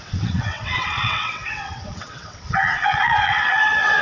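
Roosters crowing: a faint crow about a second in, then a louder, longer crow near the end.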